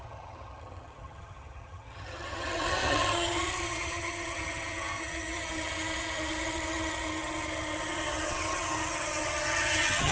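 DJI Mini 2 quadcopter's propellers whining as it hovers close by, a steady pitched hum. Near the end the pitch sweeps up sharply and loudly, then the sound stops suddenly as the drone is taken in hand and its motors cut.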